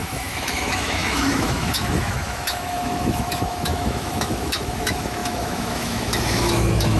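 Fried noodles sizzling in a wok, with irregular sharp metal clinks of a spatula against the pan. A motor vehicle's engine hum swells near the end.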